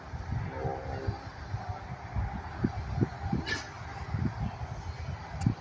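Packing a backpack by hand: rustling of plastic bags and clothing, with wind buffeting the microphone. A faint short honk sounds about half a second in, and a sharp click about three and a half seconds in.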